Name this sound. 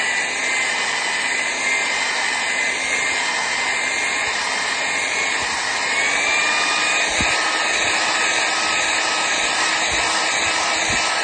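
electric drill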